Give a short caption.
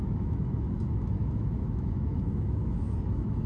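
Cabin noise inside a Boeing 737-800 airliner in flight: the steady low rumble of its CFM56-7B jet engines and the airflow, with a faint steady whine.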